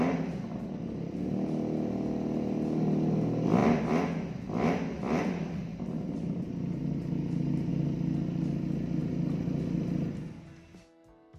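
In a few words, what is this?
motorcycle exhaust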